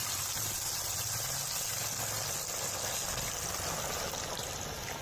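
Potato, spinach and onion pakora batter frying in a pot of hot oil: a dense, steady sizzle, with a low steady hum underneath.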